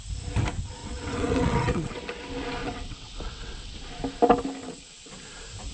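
A wooden board being dragged out over grass and brush, with scraping, rustling and a sharp knock about two-thirds of the way through, while pigs in a livestock trailer grunt.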